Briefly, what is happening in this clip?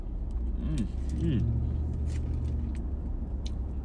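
Steady low rumble of a moving car heard from inside the cabin. Over it, a paper sandwich wrapper crinkles and he chews a bite.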